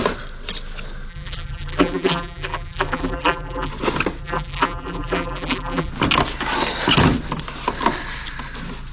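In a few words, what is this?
ratchet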